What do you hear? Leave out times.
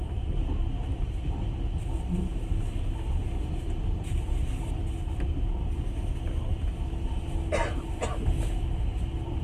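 Passenger train running steadily, a low rumble of wheels on rail.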